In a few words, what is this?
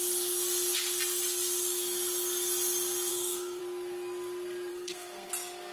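wooden boards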